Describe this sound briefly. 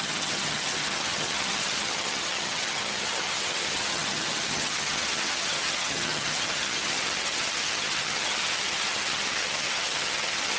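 Thunder rumbling.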